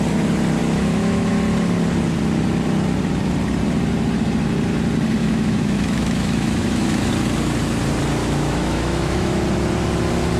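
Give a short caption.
ATV engine running close to the microphone as the quad rides along a wet, muddy trail at a steady pace, its pitch rising and falling only slightly.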